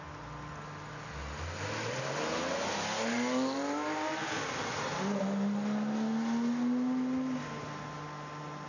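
Porsche 997 GT3 RS's naturally aspirated flat-six revving hard under full acceleration: the pitch climbs steeply through one gear, drops at an upshift about five seconds in, climbs again in the next gear, then the sound cuts back and fades as the car pulls away.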